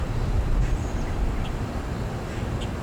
Soundscapes > Urban
Early morning on a coastal island residential street. Birdsong and insects, passing traffic, weed eater, yard work, 7:30AM.